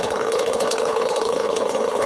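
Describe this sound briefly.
Kawasaki KX60 kids' dirt bike's small two-stroke engine running as it rides up.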